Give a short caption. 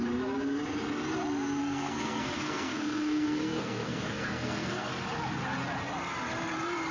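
A pack of AMCA modified race cars with V8 engines racing round a dirt oval, their engines rising and falling in pitch as they go through the turns.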